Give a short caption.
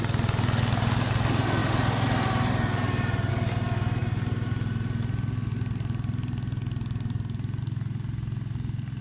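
Cub Cadet 125 garden tractor's single-cylinder Kohler engine being started on the key with the choke on.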